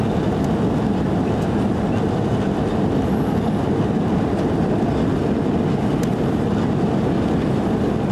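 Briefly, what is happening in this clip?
Steady cabin noise of an Airbus A330-300 climbing after takeoff: the low, unbroken roar of its Rolls-Royce Trent 700 engines and the rush of air past the fuselage, heard from inside the cabin.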